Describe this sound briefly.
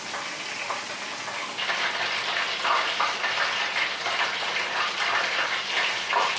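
Small pet animals rustling and scratching through wood shavings and seeds in a plastic tray, a dense crackle of tiny clicks.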